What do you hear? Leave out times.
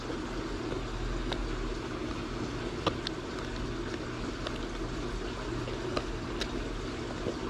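Steady low background hum and hiss with scattered light clicks and taps from small plastic parts being handled and worked through a cooler fitting.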